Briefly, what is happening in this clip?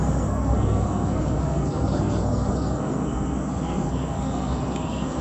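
Steady high-pitched drone of insects, with a low hum underneath and a couple of faint clicks.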